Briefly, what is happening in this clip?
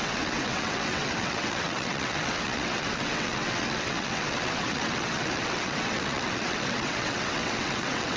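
Steady rush of flowing river water at the Brooks Falls site: an even, unbroken noise with nothing else standing out.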